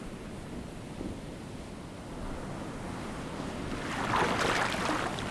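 Ocean waves and surf washing steadily, with a louder rush of breaking water about four seconds in.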